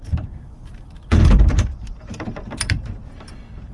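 Clicks and knocks of tools being handled while drill bits are swapped, with one short, loud rattling clatter about a second in.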